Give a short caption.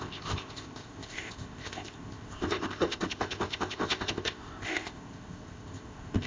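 A coin scraping the coating off a scratch-off lottery ticket in runs of quick short strokes, with brief pauses between runs.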